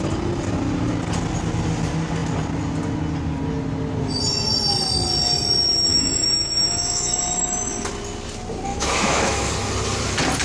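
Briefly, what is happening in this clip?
Interior of an Irisbus Citelis CNG city bus under way.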